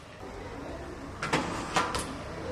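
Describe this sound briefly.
BMX bike knocking and clattering on stone steps.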